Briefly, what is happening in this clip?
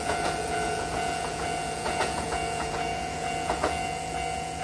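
A Japanese railway level-crossing alarm sounding with a steady ringing tone, over the low rumble of a train on the line.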